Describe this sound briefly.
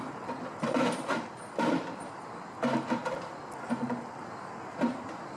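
A hanging enrichment feeder knocking and clunking in irregular strokes as a giraffe bats it with its head and sets it swinging.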